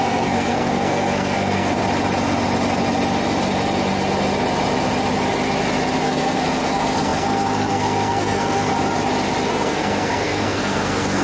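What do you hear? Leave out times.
Wheat threshing machine running steadily, a loud continuous engine-driven drone, its pitch shifting slightly a few times.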